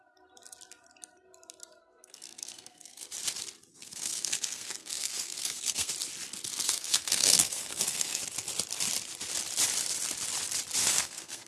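Thin clear plastic packaging bag crinkling and crackling as hands work it open and pull the bag out. The crinkling is faint at first, turns loud and dense about three and a half seconds in, and stops shortly before the end.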